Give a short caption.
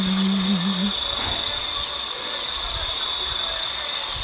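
Steady high-pitched drone of insects, with scattered short high chirps.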